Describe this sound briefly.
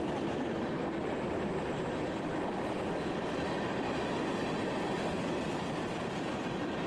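Horn of a CSX SD40-2 diesel locomotive sounding several long blasts for a road grade crossing.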